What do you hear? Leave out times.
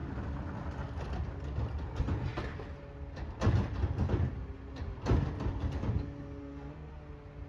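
McNeilus ZR automated side-loader garbage truck on a Peterbilt 520 chassis working its hydraulic arm to empty trash carts. The engine rises in a whine as the arm cycles.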